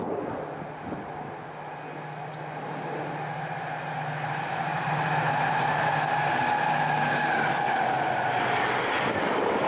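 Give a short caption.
Freightliner Class 70 diesel locomotive approaching and passing with an intermodal container train.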